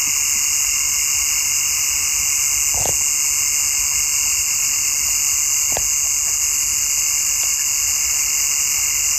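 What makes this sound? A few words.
insects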